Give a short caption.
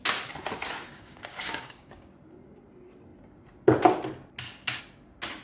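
Unboxing rustle of a Lego set: the cardboard box handled and opened.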